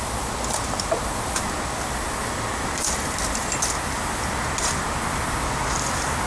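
Hand hedge shears snipping twigs on a shrub: scattered sharp clicks about a second apart, one louder snip about three seconds in, over a steady low rumble.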